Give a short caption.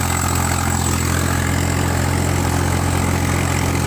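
Swaraj 843 XM tractor's three-cylinder diesel engine running steadily under load while pulling a disc harrow through the soil, its revs holding without dropping.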